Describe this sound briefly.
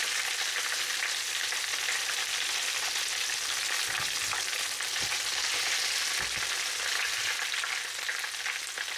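Masala-coated cod pieces deep-frying in hot oil in a steel pan: a steady sizzle full of fine crackles. A metal spoon moves through the oil as the fried pieces are lifted out, with a few soft knocks.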